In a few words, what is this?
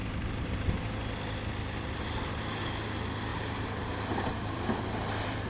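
pickup truck engine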